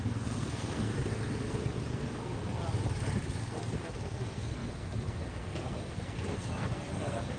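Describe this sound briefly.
Car engines idling and street traffic running steadily, with a low rumble that swells and eases as vehicles pull up and move off.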